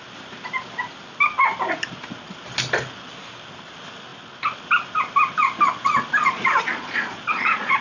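Chihuahua puppies yipping in short, high calls, a few at first, then a quick run of them through the second half. A single sharp knock about two and a half seconds in.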